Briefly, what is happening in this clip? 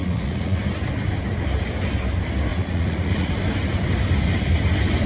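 Freight train of tank cars rolling past at close range: a steady rumble and clatter of steel wheels on the rails.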